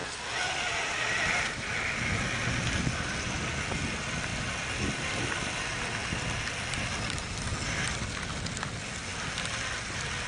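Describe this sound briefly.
Electric motor and gears of a scale RC4WD Trail Finder 2 crawler truck whining as it drives along a dirt trail, the pitch rising and falling with the throttle.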